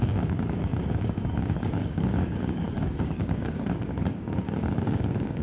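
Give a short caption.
Fireworks grand finale: a dense barrage of aerial shells bursting and crackling without a break.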